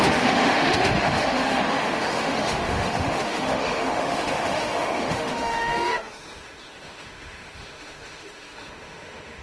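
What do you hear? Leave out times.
Small-gauge live-steam locomotive hauling ride-on passenger cars along the track.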